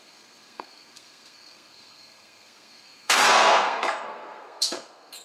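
A single .45 ACP +P gunshot from a Colt 1911 Series 80 pistol with a 5-inch barrel, about three seconds in, echoing off the garage walls for about a second. About a second and a half later the ejected brass case clinks down and bounces a few times, ringing.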